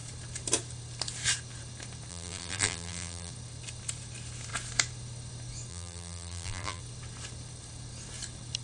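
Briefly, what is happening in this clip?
Cardboard motherboard box and its paper manual being handled: scattered light taps and clicks.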